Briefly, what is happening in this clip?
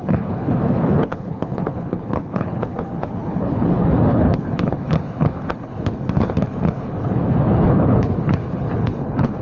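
Aerial fireworks bursting.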